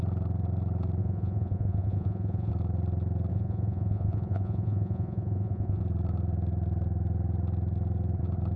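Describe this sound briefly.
Motorcycle engine running steadily while riding, its note dipping and picking up again a few times as the throttle eases off and reopens.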